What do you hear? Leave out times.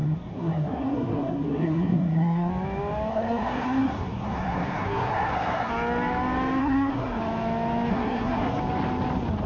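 Motorcycle engine pulling away and revving up through the gears in several rising steps.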